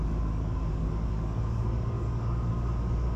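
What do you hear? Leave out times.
Cessna 172 Skyhawk's engine and propeller running steadily at reduced approach power, heard from inside the cabin, with a constant hiss of air.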